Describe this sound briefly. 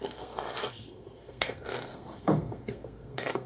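Knife scraping and tapping on a plastic cutting board as sliced banana is pushed off into a plastic bowl.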